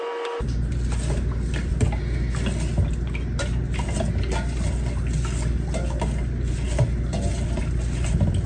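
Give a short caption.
Hands working in rice and water in a metal mixing bowl in a steel sink, with light knocks against the bowl.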